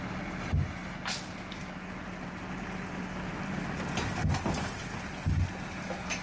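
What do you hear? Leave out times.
Heavy recovery crane truck's engine running steadily while it lifts an overturned loaded semi-trailer back onto its wheels, with several dull knocks.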